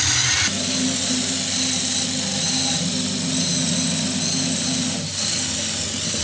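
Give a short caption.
A few faint clicks as LEGO Technic beams are handled.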